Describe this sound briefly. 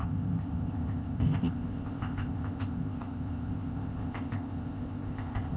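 Downy woodpecker pecking at a block feeder: light, irregular taps of its bill.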